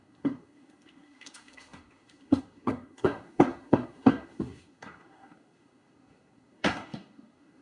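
Long metal spoon knocking against the sides of a large plastic container while stirring a thick fruit-and-milk drink: two knocks, a pause, a run of about eight knocks at roughly three a second, then one loud knock near the end.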